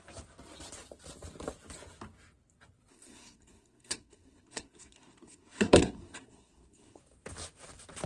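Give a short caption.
Scissors snipping through the seam allowances of waterproof canvas, a run of short crisp cuts with the stiff, rubbery canvas rustling. A couple of louder knocks and rustles come later as the scissors are set down and the canvas piece is handled.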